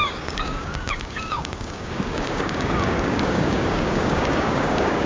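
Birds calling, several short arched calls in the first second and a half. Then a steady rushing noise swells up and holds.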